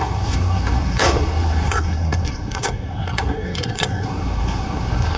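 Keys jangling and a scatter of sharp clicks and knocks as a key is worked into a Hero motorcycle's ignition and turned, over a steady low rumble; the loudest knock comes about a second in.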